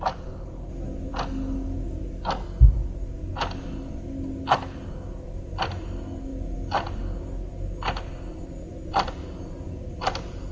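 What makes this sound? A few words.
clock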